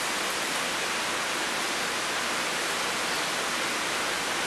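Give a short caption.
Steady, even hiss of background noise.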